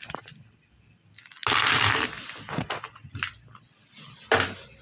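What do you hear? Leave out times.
Small hard pieces of white candy clicking and rattling as hands stir them on a tray.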